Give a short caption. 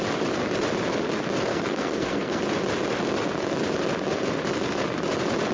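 Rapid-firing firework battery.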